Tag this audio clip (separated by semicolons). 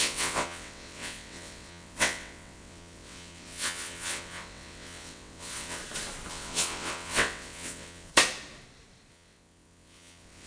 disposable; elastic; gloves; ktichen; rubber; stretching